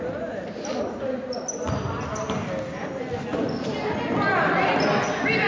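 Basketball bouncing on a hardwood gym floor during play, with short high sneaker squeaks and people's voices calling out near the end.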